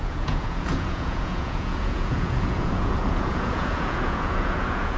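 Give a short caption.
Road traffic: cars running and moving around a parking area.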